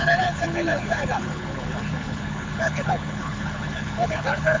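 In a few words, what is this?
shouting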